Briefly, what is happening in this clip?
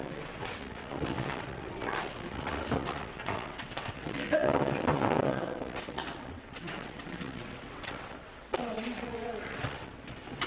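A man's voice in bursts with short pauses between, some of it pitched and wavering.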